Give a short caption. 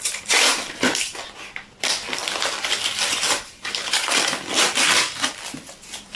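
Packaging being handled, rustling and crinkling in irregular bursts.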